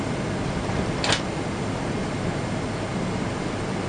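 Steady cabin noise of a Boeing 777-200ER in its climb after takeoff: an even rush of engine and airflow noise. A single short click sounds about a second in.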